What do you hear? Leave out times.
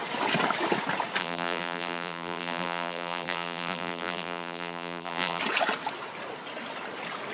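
Small sea waves breaking and washing onto the shore: a steady surf hiss that swells and eases.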